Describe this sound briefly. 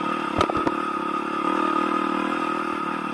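Enduro dirt bike engine running at a steady pace while riding a rough trail, with small knocks from the ground.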